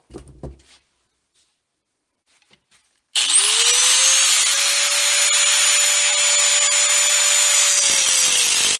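A handheld grinder spins up with a quickly rising whine about three and a half seconds in and then runs at a steady pitch, cutting into the copper windings of a small generator stator. It cuts off abruptly just before the end. Before it there are a few short knocks of handling.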